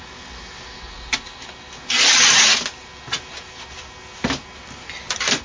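Rotary cutter drawn once along an acrylic ruler through folded fabric, a single rasping cut of about half a second a little over one and a half seconds in. Light clicks and taps of the ruler and cutter on the cutting mat come before and after it.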